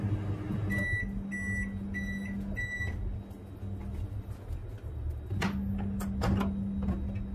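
LG MS2042DB microwave oven ending its heating cycle: the running hum gives way to four short, evenly spaced high beeps that signal the end of cooking. About three seconds later come two sharp clicks as the door is released and swung open.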